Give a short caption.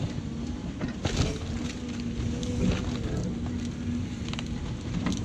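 Caterpillar 349F excavator's diesel engine running steadily under load as the machine works a large tree stump, with repeated sharp knocks and cracks from the bucket striking and tearing at the stump and ground.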